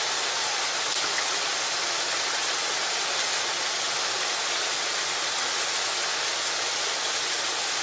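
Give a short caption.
Steady, even water-like hiss.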